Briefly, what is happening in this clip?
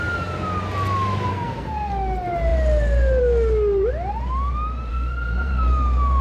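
Fire engine siren wailing in a slow repeating cycle: each sweep rises quickly.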